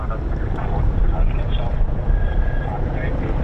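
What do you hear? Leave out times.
Steady low engine rumble from boats on the river, with wind buffeting the microphone.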